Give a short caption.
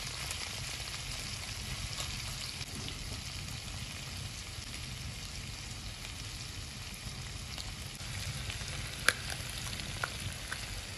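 Pork sisig sizzling on a hot sizzling plate.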